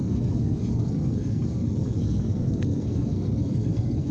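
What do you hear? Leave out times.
Steady low cabin rumble of an Airbus A330-200 descending on approach for landing, heard from a window seat inside the cabin.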